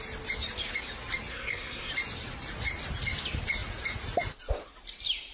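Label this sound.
squirrel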